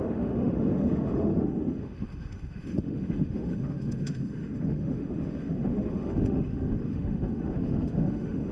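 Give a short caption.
Mountain bike riding fast over dirt singletrack, heard through an action camera's microphone: wind buffeting the microphone over tyre noise and the bike rattling on bumps, with a couple of sharp clacks.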